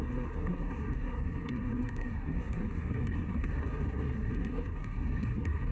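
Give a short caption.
Steady low rumble of a mountain bike being ridden on a dirt trail, wind and tyre noise on the microphone, with many small scattered clicks.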